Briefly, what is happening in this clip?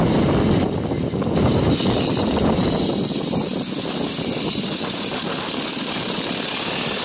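Wood lathe spinning a wooden vessel while a long-handled hollowing tool cuts into its inside: a continuous scraping, shaving noise over the running lathe. The noise eases off briefly several times as the cut pauses.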